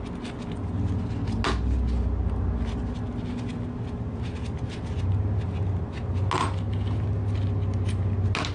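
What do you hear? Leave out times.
Small metal clicks and clinks of an Allen key and the steel screws being worked out of the aluminium rear crankcase cover of a Saito FA-82 model glow engine.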